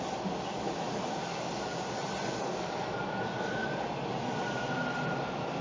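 TTC T1 subway train pulling into the station along the platform: a steady, loud rumble of wheels on rail, with a thin high squeal that wavers slightly in pitch.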